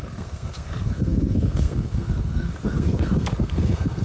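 Horse being ridden: uneven low thumps and rumble of movement heavy on the microphone, louder from about a second in, with about four short rising-and-falling chirps a little past halfway.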